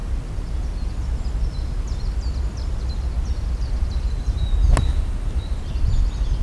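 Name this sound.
golf shot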